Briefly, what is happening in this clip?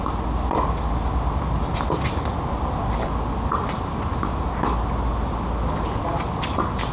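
A tennis rally.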